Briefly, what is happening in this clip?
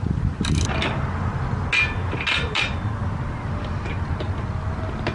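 Ratchet wrench and the metal saddle clamp on a bicycle seat post: scattered sharp metallic clicks and knocks as the old saddle's clamp is loosened and the saddle is worked off the post.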